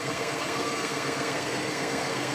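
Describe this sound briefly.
Harrison 140 metal lathe running at a steady speed while a turning tool skims the outside diameter of a steel workpiece held in the chuck.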